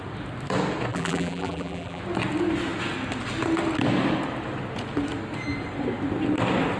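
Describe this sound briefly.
A taped cardboard parcel being handled and torn open: bursts of crackling plastic wrap and tape with sharp knocks of the box.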